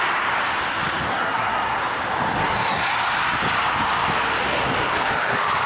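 Airbus A380 jet engines running as the airliner rolls along the runway toward the listener: a steady, loud jet rush with an uneven low rumble underneath.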